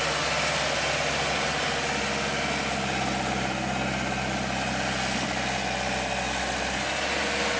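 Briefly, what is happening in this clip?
Bobcat 863 skid steer's four-cylinder turbo diesel engine running steadily, its low pitch shifting slightly a few times.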